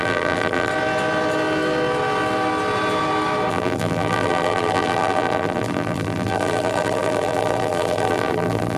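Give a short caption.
Freight diesel locomotive's air horn sounding a series of long blasts with one short blast between them, the grade-crossing signal, over the low rumble of the approaching train. A crossing bell rings rapidly and evenly underneath, clearest before the horn starts.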